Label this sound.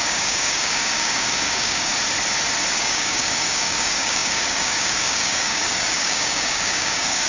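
jet engine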